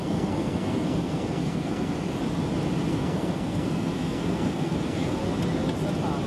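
Steady cabin noise of a jet airliner in its climb after takeoff: an even, low rumble of engines and airflow heard from inside the passenger cabin.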